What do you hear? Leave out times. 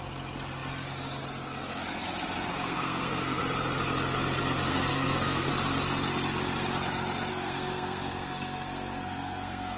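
A 2002 Massey Ferguson 1035 tractor's three-cylinder diesel engine running under load as it pulls a sand-laden trailer up a sandy slope, its drone swelling and easing.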